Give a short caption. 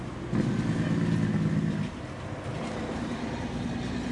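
A motor running steadily with a low drone.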